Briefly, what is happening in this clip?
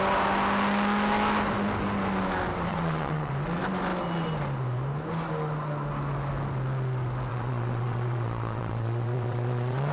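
Mitsubishi Lancer Evolution VIII's turbocharged four-cylinder engine, heard from inside the cabin while driven hard on track.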